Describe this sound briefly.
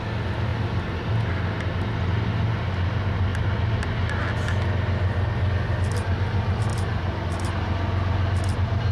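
CSX GE Evolution-series diesel locomotive hauling a loaded coal train, its engine's deep drone growing steadily louder as it approaches.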